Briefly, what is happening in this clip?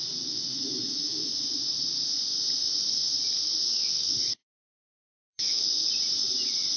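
Summer insect chorus in the forest: a dense, steady, high-pitched buzz.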